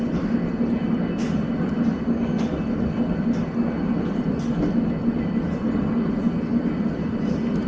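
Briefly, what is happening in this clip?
Crows cawing repeatedly, in short harsh calls that come in clusters, over a steady low hum.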